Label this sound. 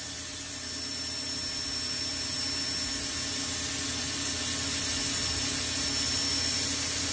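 milling machine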